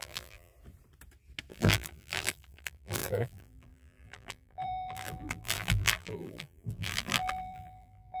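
Keys and a key tag jangling with clicks and two heavy thumps in a 2015 Ford Focus cabin, then the car's warning chime sounding a steady beep about five seconds in and again near the end.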